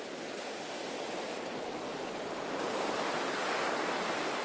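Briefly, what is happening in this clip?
Wind buffeting the microphone and water rushing past the hull of a rigid inflatable boat under way at speed, a steady roar of noise that swells and eases several times.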